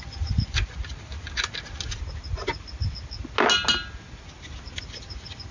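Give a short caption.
Small clicks and knocks of a gloved hand working on a scooter carburetor.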